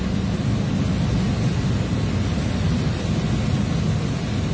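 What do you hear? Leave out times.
Cabin noise of a high-wing light aircraft landing.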